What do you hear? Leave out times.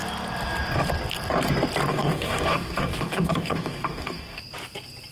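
Stone pestle knocking and scraping around the inside of a stone molcajete while mashing wet chile salsa.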